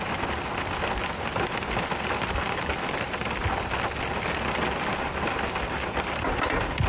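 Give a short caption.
Steady rain, an even hiss of falling drops.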